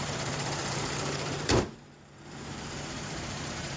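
The 2016 GMC Acadia's 3.6-litre V6 idling steadily, with the hood slammed shut in a single loud bang a little under halfway through; after a brief dip, the idle carries on more quietly.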